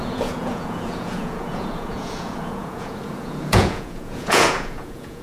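Someone coming in through a house's front door and setting things down on the small wooden table beside it: two sharp knocks under a second apart, about three and a half seconds in, the second one louder. A low steady hum stops at the first knock.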